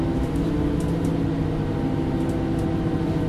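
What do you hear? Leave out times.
MAN Lions City CNG city bus running.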